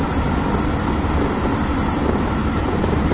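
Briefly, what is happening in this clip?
Keisei 3050-series electric commuter train running steadily at speed, heard from inside the driver's cab: continuous running noise of wheels on rails with a faint constant hum.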